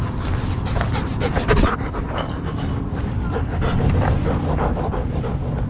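A dog panting close by over a low rumble, with one sharp thump about one and a half seconds in.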